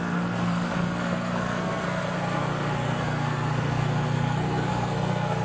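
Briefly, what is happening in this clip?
Heavy truck diesel engines running as the trucks move past. First a tri-axle dump truck gives a steady low drone.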